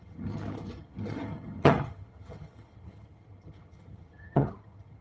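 A kitchen drawer being rummaged and slid, then shut with a bang about two seconds in, and another knock a little over four seconds in.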